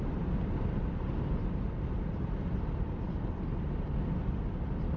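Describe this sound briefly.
Steady road and engine noise heard inside the cabin of a moving car, loud and even, strongest in the low end.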